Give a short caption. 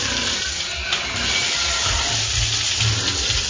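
Water spray hissing and splashing down onto piglets and the wet pen floor.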